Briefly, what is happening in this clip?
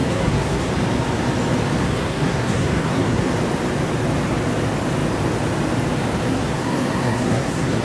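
Steady rush of a small waterfall.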